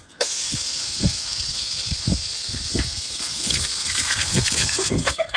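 Garden hose spray nozzle hissing, starting abruptly about half a second in, with repeated soft snaps and gulps as a Shiba Inu bites at the jet of water.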